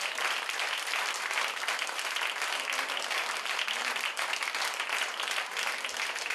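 Audience applauding steadily, a dense stream of many hands clapping.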